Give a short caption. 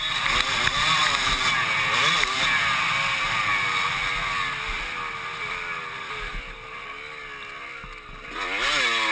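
Motocross dirt bike engine being ridden hard, its pitch rising and falling as the rider works the throttle.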